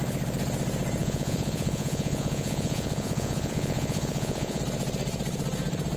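Small motorboat engine running steadily under way, a rapid, even pulsing drone.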